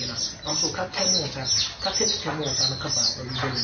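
Birds chirping over and over in short, high calls, a few each second, with people talking underneath.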